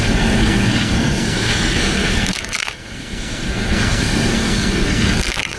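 Water rushing and splashing along the hull of a fast-running motor cruiser, with the boat's engine running underneath. Two short crackling bursts of spray come about two and a half seconds in and near the end, and the level drops briefly just after the first.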